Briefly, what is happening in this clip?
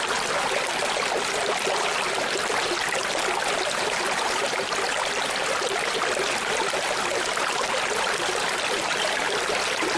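Steady running water, like a brook: an even, unbroken rushing hiss with almost no low rumble.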